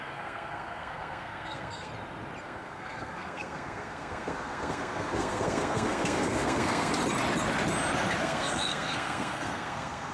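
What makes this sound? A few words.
car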